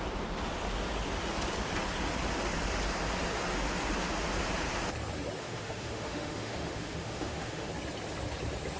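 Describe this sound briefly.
Steady rush of a small mountain creek flowing over rocks.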